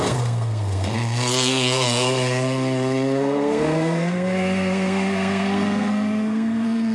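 Nissan Pulsar rally car's four-cylinder engine revving hard through a gravel corner. Its pitch dips and comes back about half a second in, then steps up and climbs to steady high revs, with a hiss of thrown gravel early on.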